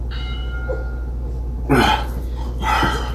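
A man breathing hard through his mouth against the burn of an extremely hot chilli chocolate bar: a faint whistling wheeze, then a sharp hissing breath about one and a half seconds in and a smaller one about a second later.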